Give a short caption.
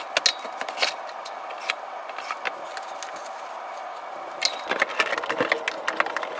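Assembly clatter from a steel-frame dresser: sharp clicks, knocks and rattles of metal frame parts, boards and screws being handled.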